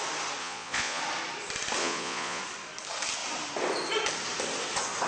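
Hockey sticks clacking sharply against the ball, the wooden floor and each other in a floor hockey scramble, over a steady din of echoing gym noise. There is one clack about a second in, a quick cluster just after, and more near the end.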